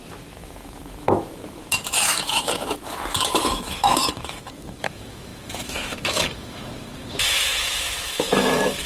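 Utensil scraping and clicking against a small hopper pan while an egg hopper cooks, with one sharp click about a second in. A steady hiss sets in near the end.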